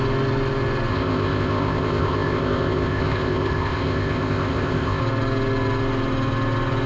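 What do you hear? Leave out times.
Old ship's deck crane running, heard from inside its cab: a loud, steady mechanical drone made of several held tones that barely change.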